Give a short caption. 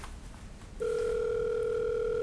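Phone ringback tone heard through a handset while a call is placed.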